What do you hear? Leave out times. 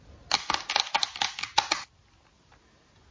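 Hands squeezing and peeling soft slime out of clear plastic wrapping: sticky crackles and plastic crinkling throughout.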